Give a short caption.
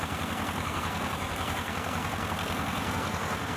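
Tractor engine running steadily at low speed as the tractor hauls a load of cut birch poles through tall grass.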